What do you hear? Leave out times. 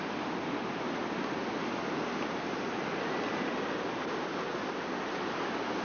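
Ocean surf washing and breaking on a beach, a steady rushing noise with no pauses.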